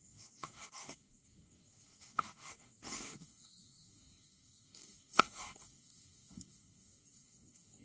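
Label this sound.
knife chopping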